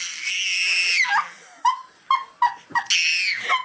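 Baby squealing: two long, high-pitched shrieks, each followed by short rhythmic high yelps about three a second.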